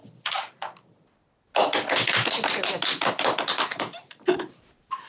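A few people clapping for about two seconds, with a couple of short taps just before.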